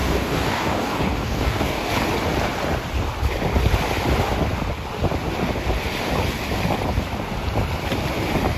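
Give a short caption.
Sea waves washing in, with wind buffeting the microphone.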